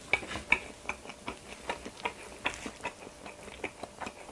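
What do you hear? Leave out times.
Close-miked eating of a pan-fried Korean kimchi pancake (kimchijeon): bites with crisp crunching and moist chewing, a run of small clicks and crackles.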